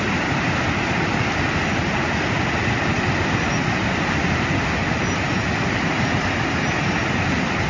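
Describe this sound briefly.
Fast river rapids rushing steadily.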